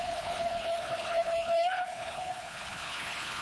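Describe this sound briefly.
Class 298 narrow-gauge steam locomotive hissing loudly with steam as it moves off with its train.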